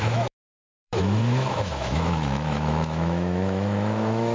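Rally car engines. The first cuts off abruptly about half a second in. After a short silent gap a second rally car's engine comes in, dips in pitch briefly and then revs up with a steadily rising pitch as it accelerates.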